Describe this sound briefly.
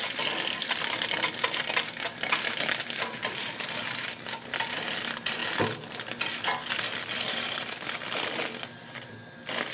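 Dragonfly wings rustling: a crackle of dense, irregular little clicks.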